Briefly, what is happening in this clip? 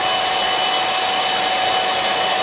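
Electric hand mixer running steadily, its pitch unchanging, its beaters whipping instant cappuccino, sugar and hot water into dalgona foam in a small glass jar.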